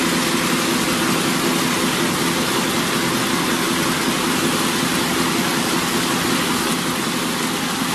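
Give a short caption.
Rope braiding machine running, its bobbin carriers circling on the track under an electric motor: a steady, even mechanical noise with a low hum beneath it.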